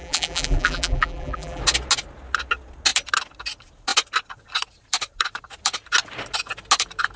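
Torque wrench ratcheting on the new bolts of a dual mass flywheel as they are tightened to 120 Nm: irregular sharp metallic clicks, with a low rumble over the first two seconds or so.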